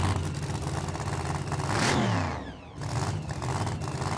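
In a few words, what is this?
car engine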